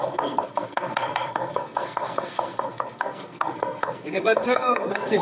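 Kitchen knife chopping onion on a wooden chopping board: rapid, even strokes, about four a second, each a sharp knock of the blade on the board.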